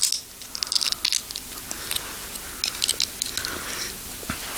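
Small plastic Lego pieces clicking as smooth 2x2 tiles are pressed onto the corners of a plate: short sharp clicks in a few quick clusters with pauses between.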